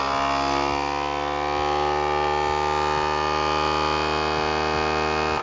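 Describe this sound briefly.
FoodSaver GameSaver Outdoorsman vacuum sealer's pump running, a steady whine as it sucks the air out of a bag holding a salmon fillet and draws the bag tight.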